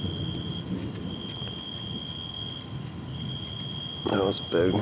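Crickets chirring in a faint, steady chorus, with one high trill that breaks off and starts again every second or so. Near the end come two short, louder voice-like sounds.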